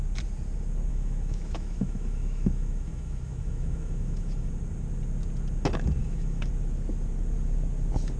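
Steady low rumble of a car's engine and tyres heard inside the cabin as it creeps forward in a queue. A few short clicks and knocks stand out, the sharpest about six seconds in.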